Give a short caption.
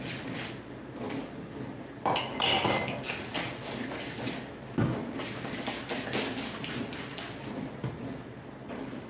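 Star San sanitizer sprayed from a trigger spray bottle onto a glass carboy.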